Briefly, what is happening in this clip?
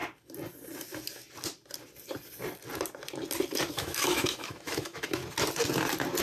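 Hands tearing open a taped cardboard toy box: irregular ripping, crinkling and crackling of the card and paper, with sharp little snaps as it gives.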